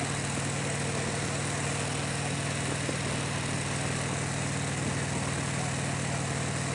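Harley-Davidson touring motorcycle's V-twin engine running steadily at highway cruising speed, with a constant rush of wind and road noise.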